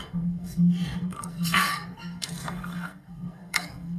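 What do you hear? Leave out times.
Metal slotted spoon scraping and knocking against an aluminium saucepan as minced chicken is stirred, in repeated short strokes over a steady low hum.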